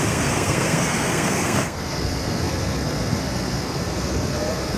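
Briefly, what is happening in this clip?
Rushing water splashing over rocks.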